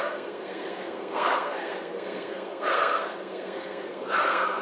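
A woman's forceful exhales, one with each twist of a Russian-twist exercise, coming about every one and a half seconds; four in all.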